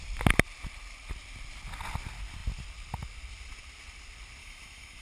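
Small mountain-stream waterfall tumbling over rocks: a steady rush of falling water. Two sharp knocks come about half a second in, and a few fainter taps follow over the next few seconds.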